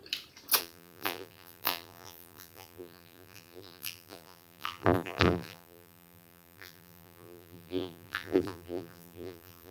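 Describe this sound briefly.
Close-up mouth sounds of a man eating cooked meat by hand: irregular chewing and biting, with short sharp sounds scattered throughout and a few louder clusters of bites.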